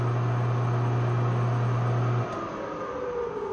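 The Clausing 1300 lathe's 5-horsepower three-phase motor, fed through a PhazPak solid-state phase converter, running in reverse with a steady hum. About two seconds in it is switched off, the hum stops abruptly, and the motor spins down with a whine falling in pitch.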